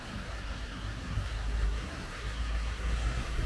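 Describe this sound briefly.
Steady hiss of heavy rain.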